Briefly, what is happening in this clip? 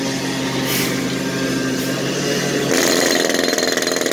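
Jackhammer breaking up street pavement.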